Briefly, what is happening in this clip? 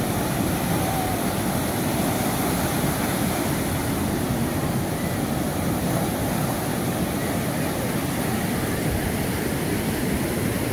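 Ocean surf breaking and washing up the beach, a loud, steady rushing noise.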